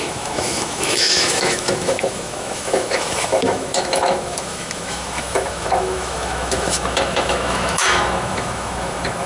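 Scattered faint clicks and knocks from working the control knob and igniter of a compact gas grill while trying to light it, with one short, sharp burst of noise about seven and a half seconds in.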